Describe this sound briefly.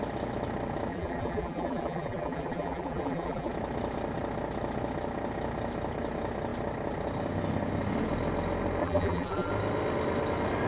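Detroit Diesel Series 60 diesel engine of a 2001 MCI D4000 coach, heard from on board while the bus is under way.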